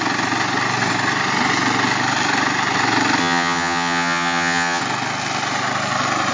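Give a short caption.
Walk-behind flail mulcher powered by a Briggs & Stratton 875 Series InStart 190cc single-cylinder four-stroke engine, running steadily under load as it mulches tall grass.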